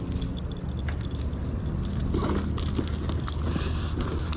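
Small metallic clicks and jingles of a lure and hook being worked out of a largemouth bass's mouth by hand, with handling rustle, over a steady low rumble.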